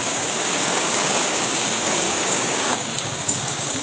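Heavy rain falling on a wet street, a steady hiss; about three seconds in the sound changes abruptly and drops a little.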